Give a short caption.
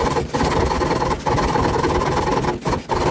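Small saw blade of a Mikov Stovka (100-NH-7A) pocket knife cutting through a wooden rod, a steady run of back-and-forth rasping strokes with a few brief pauses. The blade cuts only slowly and with hard work.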